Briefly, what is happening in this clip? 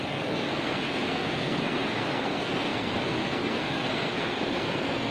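Steady rushing noise from a large wok of duck curry cooking over a gas burner.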